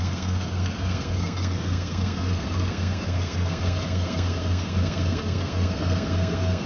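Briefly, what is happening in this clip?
Engine of a small tracked rice combine harvester running steadily while it cuts and threshes ripe rice: a low drone with a fast, even pulse.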